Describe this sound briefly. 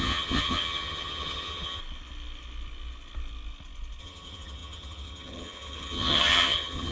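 Dirt bike engine revving as it is ridden. The pitch climbs and drops again and again as the throttle opens and closes.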